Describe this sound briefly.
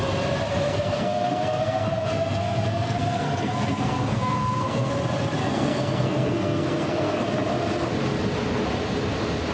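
Keihan electric train pulling away.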